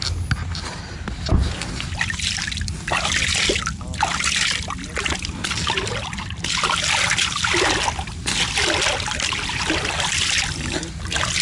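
Shallow water sloshing and splashing around feet at the edge of the water, in irregular swells. One sharp knock a little under one and a half seconds in.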